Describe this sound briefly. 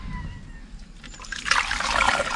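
Liquid sounds, pouring or sloshing, broken by sharp clicks and knocks, with a low rumble in places.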